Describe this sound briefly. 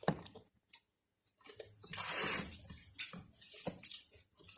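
Close-up mukbang eating sounds: wet chewing and slurping of stir-fried noodles, with two longer slurps and scattered sharp clicks of chopsticks.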